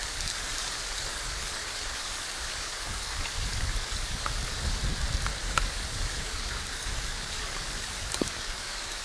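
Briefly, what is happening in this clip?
Steady rain falling on a shallow pool, with scattered sharp ticks of single drops over an even hiss and a low rumble that swells and fades.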